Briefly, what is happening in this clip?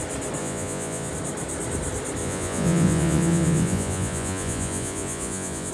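A steady, high-pitched insect chorus, a fast pulsing trill.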